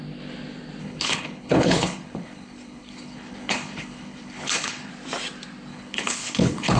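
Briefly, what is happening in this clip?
Metal starter-motor parts being handled and set down on a paper-covered table.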